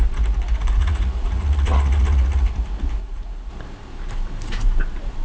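Computer keyboard keys clicking over and over: arrow-key presses nudging a selected element. A low rumble sits underneath in the first half.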